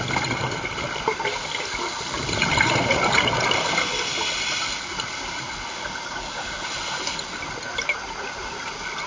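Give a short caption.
Scuba diver breathing through a regulator underwater.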